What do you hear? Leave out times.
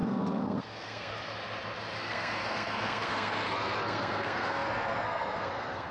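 Motorcycle engine running with wind rush while riding on the highway.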